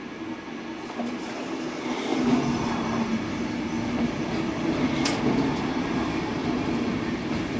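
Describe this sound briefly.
Loco-hauled alex passenger train rolling slowly past a station platform, its wheels running over the rails with some clickety-clack.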